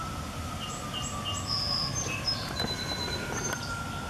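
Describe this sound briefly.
A distant siren wailing, one tone rising and falling slowly, over a steady background hiss with occasional faint clicks.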